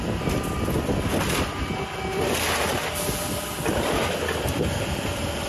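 Skid-steer loader's diesel engine running steadily while its grapple crunches through demolition debris of wood and siding, with several crackling crashes and a sharp snap about four and a half seconds in.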